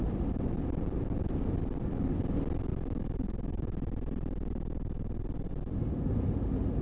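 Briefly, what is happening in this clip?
Airliner's jet engines at takeoff thrust, heard from inside the passenger cabin: a loud, steady, deep rumble through the takeoff roll and liftoff.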